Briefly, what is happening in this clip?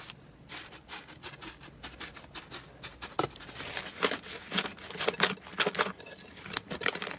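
Hands squeezing, stretching and pressing slime: dense sticky crackling, popping and tearing sounds.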